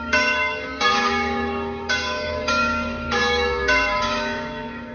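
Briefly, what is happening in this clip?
Three church bells cast by Cavadini of Verona, swung full circle on the Veronese system in festive 'a distesa' ringing that calls to Sunday Mass.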